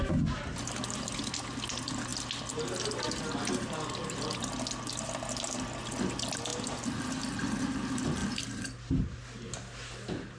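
Kitchen faucet running into a stainless steel sink while butternut squash is rinsed under the stream by hand, water splashing off it; the tap shuts off about eight and a half seconds in. Knocks at the start and just after the water stops.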